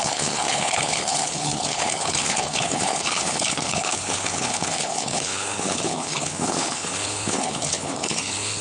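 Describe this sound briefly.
Brush cutter (lawn trimmer) running.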